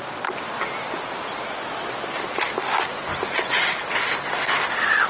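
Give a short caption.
A 9-week-old Boxer puppy's light footsteps and claw clicks on stone pavers: a couple of single sharp clicks.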